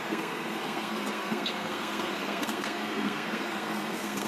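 Steady whirr and hum of a running desktop PC's cooling fans, with a couple of faint clicks as the USB cable is handled and plugged in.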